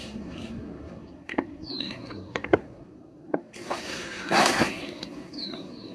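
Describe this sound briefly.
Baitcasting rod and reel during a cast and retrieve of a topwater lure.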